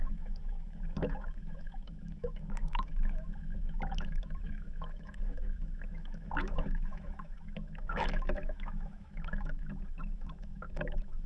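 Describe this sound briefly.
Underwater sound picked up through an action camera's waterproof housing: a steady low muffled rumble with irregular sharp clicks and knocks scattered through it.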